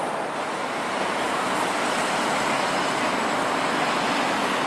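Steady city street traffic noise, an even rush of passing vehicles with no single sound standing out.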